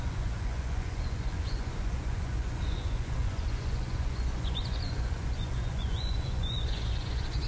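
Small birds chirping and warbling in short scattered calls, starting about one and a half seconds in and busiest near the end, over a steady low rumble.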